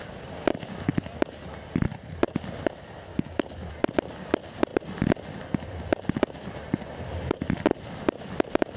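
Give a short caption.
A professional fireworks display at close range.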